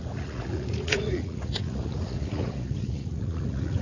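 Steady low rumble of wind and small waves at a rocky seashore. About a second in there is a short, level tone, and two sharp clicks follow within the next second.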